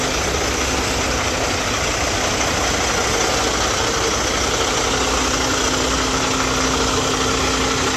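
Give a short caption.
Diesel engine of a Kenworth T880 truck, a 500 hp Cummins X15, idling steadily with an even low rumble and a constant hum.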